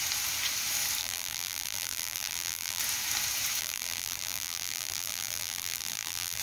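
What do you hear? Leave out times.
Carrots, onion and pieces of pork fat sizzling steadily in a frying pan, a high hiss of hot fat with scattered crackles and pops.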